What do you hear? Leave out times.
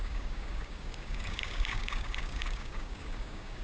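Wind rumbling on the microphone and water slapping against a small boat's hull, with several short runs of sharp clicking.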